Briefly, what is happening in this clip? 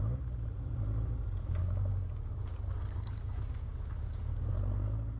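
Birkin Seven open sports car's engine running at low speed while the car moves slowly, a heavy low rumble picked up by the car-mounted camera.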